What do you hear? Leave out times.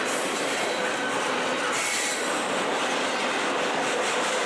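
Double-stack intermodal container well cars rolling past close by: a loud, steady clatter and rumble of steel wheels on rail, with a thin steady wheel squeal running under it.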